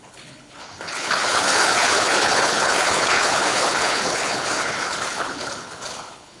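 Congregation applauding: the clapping starts about a second in, holds steady, then dies away near the end.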